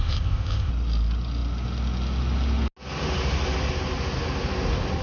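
Container lorry's diesel engine running under way, heard from inside the cab as a steady low drone with road noise over it. The sound cuts out for an instant about two and a half seconds in.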